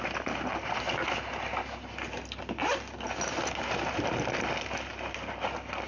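Hands rummaging through a gear organizer pouch: fabric rustling and scraping, with irregular small clicks and knocks of items inside.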